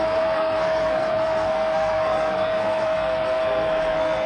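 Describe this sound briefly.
Spanish-language football commentator holding a long goal cry on one steady pitch over a stadium crowd cheering.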